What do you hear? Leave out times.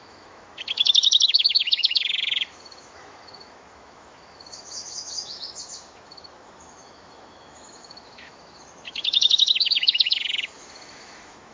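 House wren singing.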